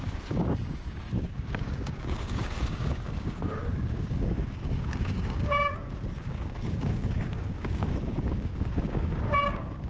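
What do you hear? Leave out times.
Mountain bike rolling down a forest trail: steady rumble of tyres over dirt and roots with wind on the microphone.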